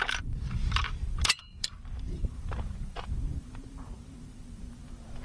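A JP SCR-11 AR-style rifle being handled: a series of sharp metallic clicks and clanks, most in the first half, with wind rumbling on the microphone.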